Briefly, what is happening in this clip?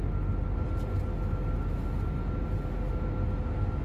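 Cabin noise of an Airbus A321neo in flight, heard from a window seat beside its Pratt & Whitney PW1100G geared turbofan: a steady, deep rushing drone of engine and airflow, with two faint steady hums on top, one mid-pitched and one higher.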